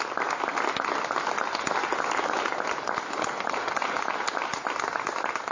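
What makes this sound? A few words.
audience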